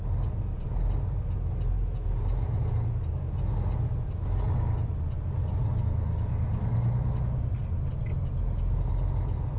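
Semi-truck's diesel engine running under way, heard inside the cab as a steady low drone.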